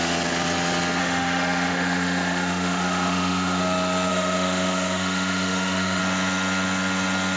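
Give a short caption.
Tohatsu 5 hp outboard motor running steadily at speed, pushing a small inflatable boat, with the rush of water and wind.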